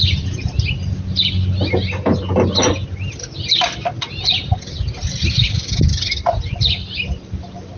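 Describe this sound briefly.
Birds chirping over and over in the background.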